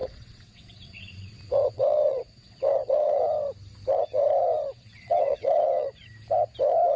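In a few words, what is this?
dove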